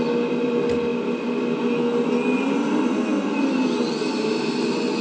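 Steady electric hydraulic pump whine and simulated diesel-engine sound from an RC scale Liebherr 996 hydraulic excavator model, with the pitch swelling up and down a little as the arm and slewing are worked. A small click about half a second in.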